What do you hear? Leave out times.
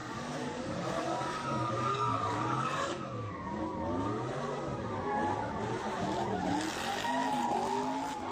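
Pickup truck doing donuts: its engine revs rise and fall again and again while the rear tyres squeal and skid continuously.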